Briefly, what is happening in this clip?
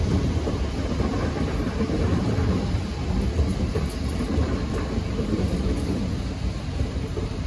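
A Metro Trains Melbourne HCMT electric train running through the station without stopping. Its steady low wheel-and-rail running noise grows louder as it comes close and eases as it draws away.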